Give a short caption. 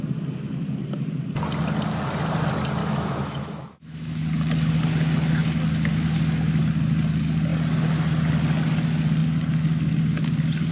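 Squid sizzling in a frying pan while a spatula stirs and scoops it out, with a few sharp clinks of the spatula on the pan.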